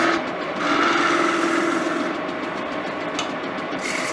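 Wood lathe running with a softwood (pine) table leg spinning, a turning chisel shaving the wood for the first couple of seconds, then the lathe's steady hum on its own, with a single sharp tick about three and a half seconds in.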